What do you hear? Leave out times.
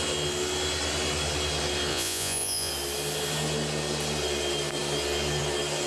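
Electric machine polisher running steadily under load, compounding car paint with a microfiber pad; its pitch wavers a little as it is worked across the panel.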